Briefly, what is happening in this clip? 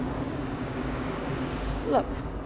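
Steady road traffic noise from cars on a wide road, with a constant low hum running through it.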